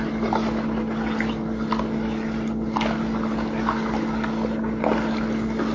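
Plastic stirring stick swishing through foamy soapy water in a plastic basin, with light clicks every second or so as it knocks the basin. A steady low hum sounds underneath.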